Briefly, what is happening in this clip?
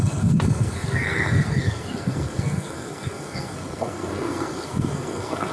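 Outdoor ambience: faint high chirps, like small birds, over irregular low rumbling.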